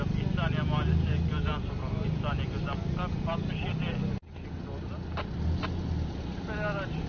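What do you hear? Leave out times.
Roadside scene noise: a vehicle engine running with indistinct voices, changing abruptly several times as the sound jumps from one take to the next.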